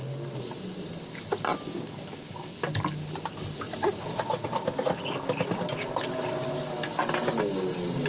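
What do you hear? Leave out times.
Rice, chicken and kimchi sizzling in a frying pan while a silicone spatula stirs and turns them, with many sharp clicks and scrapes of the spatula against the pan. The rice has just gone in on top of the cooked chicken and kimchi and is being mixed through.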